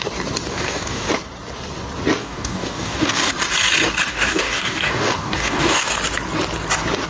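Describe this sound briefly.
Crushed ice crunching and crackling as it is chewed, with a metal spoon scraping and scooping ice in the bowl.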